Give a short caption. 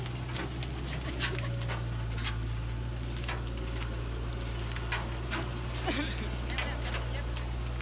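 Dongfeng truck's diesel engine idling steadily.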